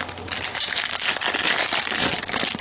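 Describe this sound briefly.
Foil trading-card pack wrappers being handled, torn open and crinkled by hand, a near-continuous crackly rustle that briefly stops a few times.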